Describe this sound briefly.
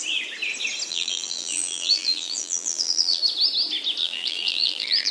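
Songbirds singing in a forest at dawn.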